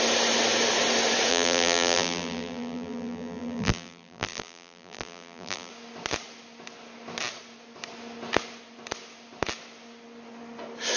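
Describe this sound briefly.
MIG welder welding a hinge onto a steel truck bonnet panel: long steady stretches of arc, with a string of short tack zaps between them.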